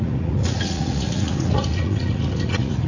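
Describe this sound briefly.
Tap water running into a ceramic bathroom basin.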